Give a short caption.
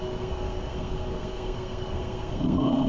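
Steady background hum with faint constant tones.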